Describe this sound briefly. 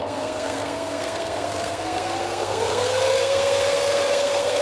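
Corded Black & Decker drill spinning an unloaded wind turbine generator's shaft through its chuck.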